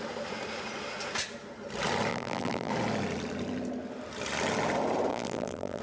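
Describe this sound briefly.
Citroën GT Concept's engine running at a standstill. It is quieter for the first stretch.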